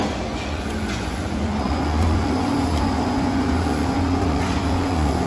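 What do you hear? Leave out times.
Hat channel roll forming machine running, its drive turning the forming roller stands as steel strip feeds through.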